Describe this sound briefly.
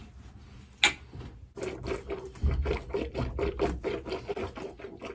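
A mouthful of pulling oil swished through the teeth with the lips closed.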